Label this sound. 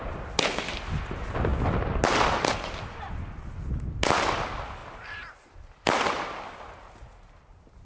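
fireworks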